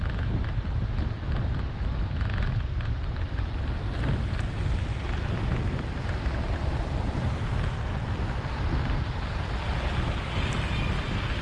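Steady road noise from driving through heavy rain on waterlogged streets, with a low wind rumble on the microphone over the hiss of rain and wet tyres.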